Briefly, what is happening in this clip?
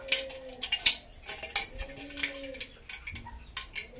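Steel wire being wrapped and twisted around the neck of a terracotta pot by hand, with scattered sharp clicks and scrapes of wire against clay.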